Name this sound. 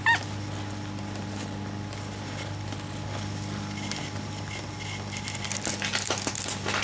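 kitten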